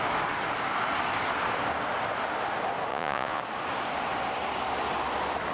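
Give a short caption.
Steady motorway traffic: tyre noise and the diesel engines of lorries and cars driving past.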